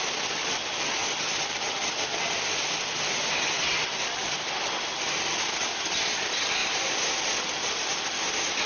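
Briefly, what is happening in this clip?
BOPP film coating machine running: a steady, loud hiss with a faint low hum underneath and a few brief louder ticks.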